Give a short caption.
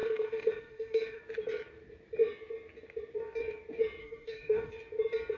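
Cowbells on cattle clanking continuously and irregularly, a ringing metallic tone struck again and again.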